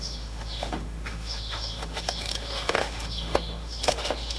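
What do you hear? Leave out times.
Cardboard packaging being handled as a lock kit's box is opened and its cardboard insert pulled out: rustling and scraping of cardboard with scattered clicks and knocks of the packaged parts.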